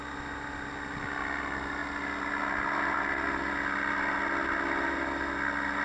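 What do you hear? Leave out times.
Align T-Rex 700 radio-controlled helicopter flying, a steady drone of rotor and drive whose pitch slowly rises and falls as it moves about the sky.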